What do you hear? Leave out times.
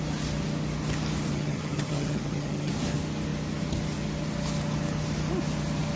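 Electric inflation blower keeping an inflatable water slide up, running with a steady hum.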